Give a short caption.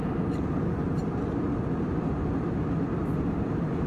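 Steady low rumble of jet engines and rushing air inside an airliner cabin in flight, picked up by a phone's microphone.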